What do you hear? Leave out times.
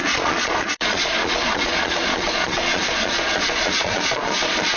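Power hammer pounding a red-hot iron bar in rapid, even blows.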